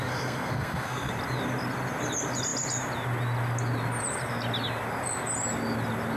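Airbus A380's jet engines running at taxi idle, a steady rumble with a low hum, while small birds chirp over it. Two brief low thumps come about half a second in and near the end.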